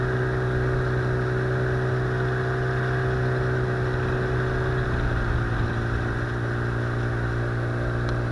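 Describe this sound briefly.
Outboard motor pushing an inflatable boat upriver at a steady cruise.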